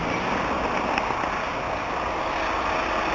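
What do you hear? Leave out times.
Car traffic passing on a wet road, tyres hissing on the wet tarmac.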